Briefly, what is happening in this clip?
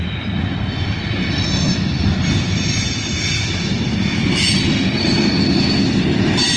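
Freight cars of a mixed manifest train rolling past: a steady rumble of steel wheels on rail.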